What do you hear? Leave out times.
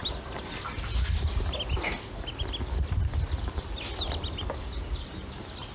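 Ducklings peeping, many short high calls overlapping, as they feed on grain in a plastic basin. A few low thumps.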